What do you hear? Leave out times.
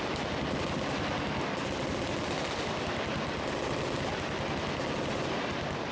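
Massed automatic fire from many machine guns on a firing line, shooting continuously as a dense, unbroken rattle of shots.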